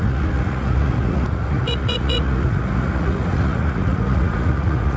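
Motorcycle riding at road speed: a steady rumble of engine and wind noise, with three quick horn beeps about two seconds in.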